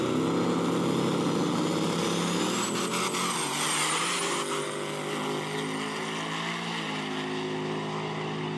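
Drag race car engine at full throttle, coming in suddenly just after the start. A high whine rises in pitch from about two to four seconds in, then the engine note holds steady.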